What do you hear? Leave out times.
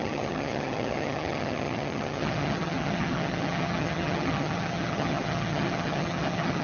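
Steady rushing roar of a rain-swollen river in flood, muddy water churning in whitewater as it pours over a low weir.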